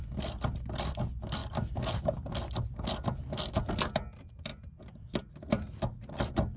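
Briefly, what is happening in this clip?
A hand socket ratchet clicking rapidly as it backs out car door bolts, with a low rumble of handling.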